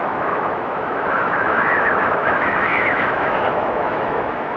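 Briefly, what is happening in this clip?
Strong wind blowing in a snowstorm.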